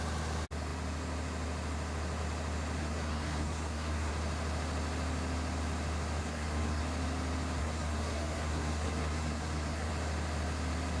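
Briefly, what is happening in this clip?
Mack C125 diesel fire pumper's engine running steadily under load, driving its fire pump while drafting water.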